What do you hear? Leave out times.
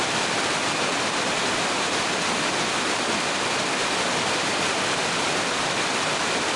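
Steady rush of a rocky mountain stream flowing over boulders.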